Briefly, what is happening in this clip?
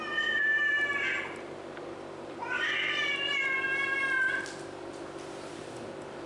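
A kitten yowling during a face-off with another kitten: four drawn-out calls, the first short and the last the longest, the low, warning cry of cats squaring off in a fight.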